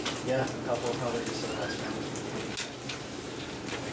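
Low murmured voices and paper handling in a meeting room, with a sharp tap a little under three seconds in.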